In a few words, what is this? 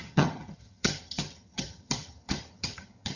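dough kneading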